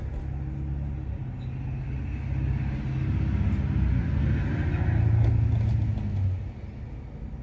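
Low rumble of a motor vehicle. It swells over a few seconds and drops away sharply about three-quarters of the way through, with a few faint clicks on top.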